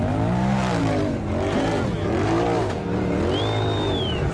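Side-by-side UTV engine revving hard and repeatedly, the revs rising and falling about once a second as it claws up a steep muddy rock wall.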